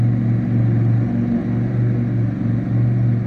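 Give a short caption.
Husqvarna ride-on lawn tractor mowing grass, its engine and cutting deck, fitted with Kavli Finisha blades, running steadily under load. The sound fades gradually as the tractor moves away.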